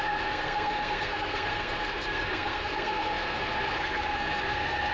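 Steady soundtrack drone: a dense, rumbling wash of noise with two high held tones sustained through it, unchanging in level.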